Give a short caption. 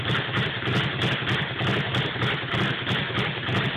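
Speed bag being punched in a fast, continuous rhythm, the leather bag rattling against its wooden rebound platform.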